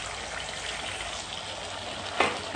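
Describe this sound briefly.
Oil and masala in a hot steel wok sizzling steadily as water is poured in over frying pointed gourds.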